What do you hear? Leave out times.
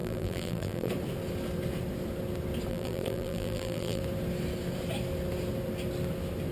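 Boat engine idling.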